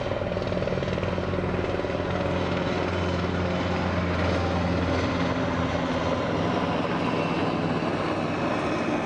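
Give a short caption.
Low-flying military helicopters passing overhead.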